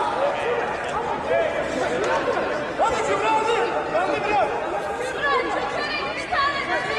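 Several voices calling out and talking over one another at once, spectators shouting encouragement in a large hall.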